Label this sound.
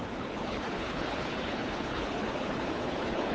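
wind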